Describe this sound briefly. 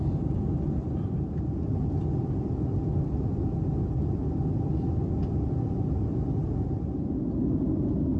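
Steady roar of a Boeing 767-300's cabin in cruise, engine and airflow noise.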